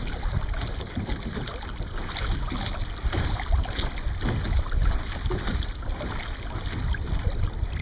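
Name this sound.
sailboat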